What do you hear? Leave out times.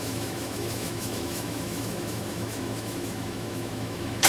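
Kitchen handling sounds as okonomiyaki is topped with katsuobushi (dried bonito flakes).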